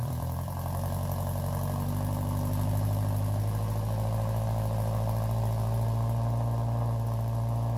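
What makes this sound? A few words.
car engine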